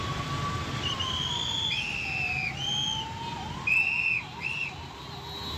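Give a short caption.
An emergency-vehicle siren wailing, slowly rising and falling.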